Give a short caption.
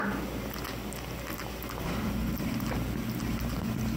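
A cat lapping milk from a cereal bowl: a quick, steady run of faint wet licks, with a couple of louder clicks.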